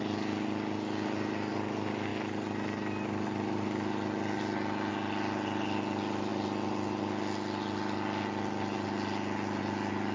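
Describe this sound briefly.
Small helicopter running steadily near the ground, its engine and turning rotor making an even, unchanging drone with a rapid rotor beat underneath.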